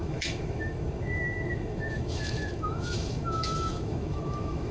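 Soft whistling by a person: a string of short held notes that step down in pitch, with a sharp click about half a second in.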